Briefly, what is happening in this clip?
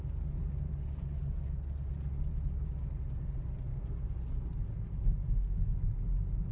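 Car cabin noise while driving on a wet road: a steady low rumble of engine and tyres, with scattered faint ticks over it.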